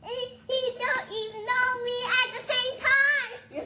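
Young girls singing in high voices, in short sustained phrases.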